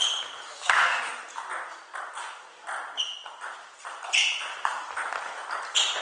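Table tennis ball in a fast rally, clicking off the rubber bats and bouncing on the table, one to two sharp ringing pings a second.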